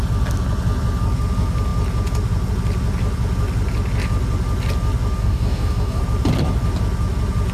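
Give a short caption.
Vehicle running with a steady low rumble.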